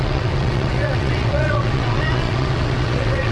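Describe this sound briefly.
Steady drone of a small single-engine propeller plane heard from inside its cabin, with wind rushing through; voices rise and fall over it.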